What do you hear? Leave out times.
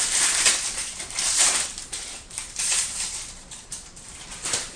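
Hands opening and handling a hockey card box and its pack: cardboard and wrapper rustling and tearing, with many small clicks and taps as cards and packaging are handled and set down.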